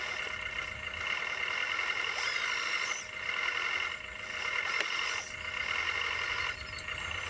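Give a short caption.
1/14-scale RC construction machines running, a steady high-pitched whine from their small motors and drive gear.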